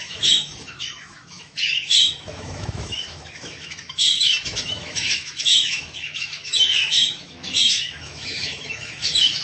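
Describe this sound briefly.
Budgerigars chattering and squawking.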